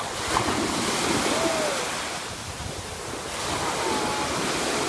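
Small ocean waves breaking and washing into the shallows: a steady surf hiss that swells twice.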